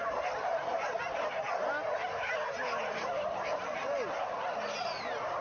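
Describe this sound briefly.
A dense, continuous chorus of many leashed hunting dogs yelping, whining and barking at once, full of short falling cries, the sound of a pack excited and straining to be let go.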